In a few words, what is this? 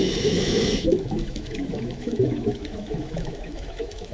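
scuba breathing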